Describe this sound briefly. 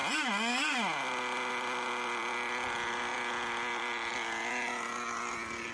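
Two-stroke glow-fuel engine of a radio-controlled model boat with a K&B outboard leg, running at a high, steady pitch.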